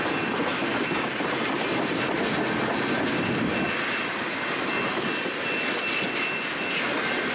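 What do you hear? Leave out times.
Freight train of railroad tank cars rolling past close by: a steady rumble of steel wheels on rail with clickety-clack over the joints. A thin, steady high squeal from the wheels runs over it and swells and fades several times.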